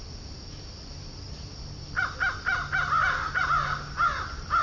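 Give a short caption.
Hippopotamus calling: several bouts of rapid, pulsing honks.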